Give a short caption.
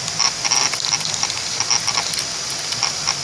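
Underwater crackle heard through a submerged camera.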